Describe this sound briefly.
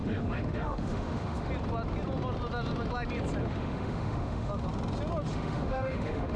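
Motorised snow dog's small engine running steadily under load as it tows two laden sleds over packed snow, heard from the towed sled.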